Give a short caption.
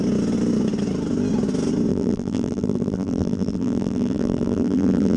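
Sherco SE-R 300 two-stroke enduro motorcycle engine under way, its revs rising and falling as the throttle is worked.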